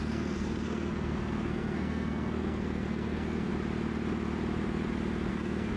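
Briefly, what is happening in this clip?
Busy road traffic.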